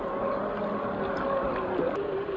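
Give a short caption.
Electric motor and geared drivetrain of a 1/10-scale RC crawler (Axial SCX10 II with a 540 35-turn brushed motor) whining as it drives through shallow water, the pitch wavering up and down with the throttle, over the wash of the water.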